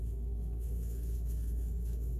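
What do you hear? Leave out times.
A steady low hum throughout, with faint rubbing and small clicks as hands wipe and handle parts of a sewing machine.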